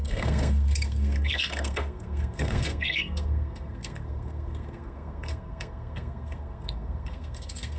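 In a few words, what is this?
budgerigar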